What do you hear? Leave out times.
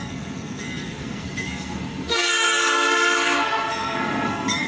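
Freight diesel locomotive's air horn sounding a chord of several notes as the train approaches.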